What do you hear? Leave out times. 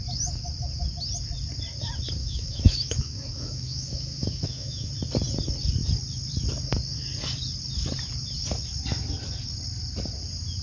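Steady high-pitched chorus of insects such as crickets.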